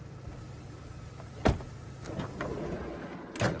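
Motor vehicle running, a steady low drone, with a single sharp knock a little under halfway through. A short call from a man's voice comes right at the end.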